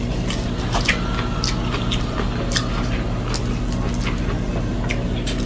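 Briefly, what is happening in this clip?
A person chewing food, with many small scattered mouth clicks, over a steady low hum.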